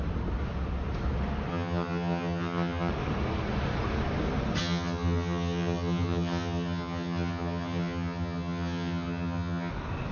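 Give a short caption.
Steady city street traffic: engines and tyres of cars, trucks and buses, heavy in the low rumble.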